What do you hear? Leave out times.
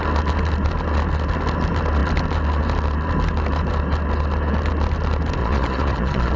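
Honda ATC 70 three-wheeler's small single-cylinder four-stroke engine running steadily while being ridden.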